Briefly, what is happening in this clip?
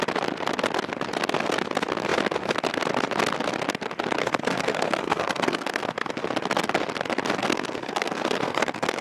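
Steady tyre noise of a car driving on a gravel road, a rushing sound with a fine, continuous crackle of gravel under the tyres.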